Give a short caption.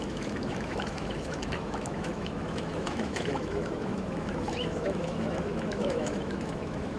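A shoal of mullet splashing and churning the sea surface as they feed.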